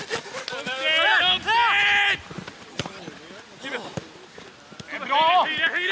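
Football players shouting to each other during a small-sided training game, two loud calls, the first about a second in and the second near the end, with sharp thuds of boots striking the ball in between.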